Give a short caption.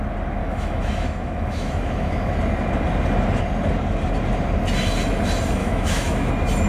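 Canadian Pacific diesel freight locomotives and their freight cars passing close by: a steady engine drone over the rumble of wheels on the rails, with brief high-pitched screeches now and then.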